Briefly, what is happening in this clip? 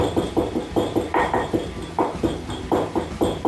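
Wooden pestle pounding in a glazed ceramic mortar, crushing fried garlic and spices into a paste.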